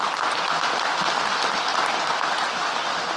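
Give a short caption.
Audience applauding: many hands clapping in a dense patter that gradually thins and fades away.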